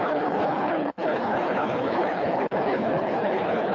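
Audience chatter: many people talking at once in a dense, steady murmur.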